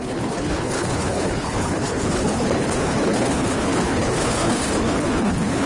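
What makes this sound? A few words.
motorcycle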